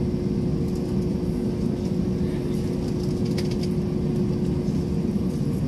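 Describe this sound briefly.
Steady cabin noise inside a jet airliner taxiing on the ground.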